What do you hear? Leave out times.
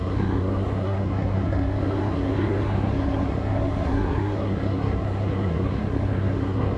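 Steady drone of a car on the move, heard from inside the cabin: engine and road noise holding a constant level.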